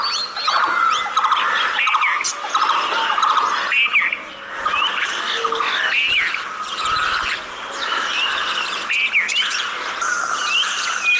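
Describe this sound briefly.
A flock of caged budgerigars chattering: many short chirps and warbled calls overlapping without a break.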